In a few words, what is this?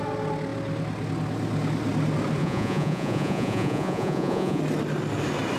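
train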